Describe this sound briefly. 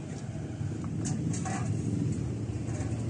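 Steady low rumble of background vehicle noise.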